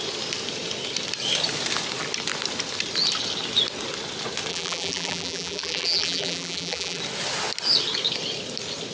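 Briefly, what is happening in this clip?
Falling snow pattering steadily: scattered sharp ticks over a soft hiss.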